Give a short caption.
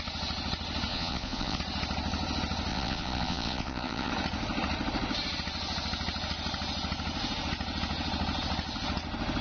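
Single-cylinder stationary diesel engine running steadily, belt-driving a large homemade table circular saw. The blade rips through waru wood boards, and a high cutting whine rises and falls with each pass.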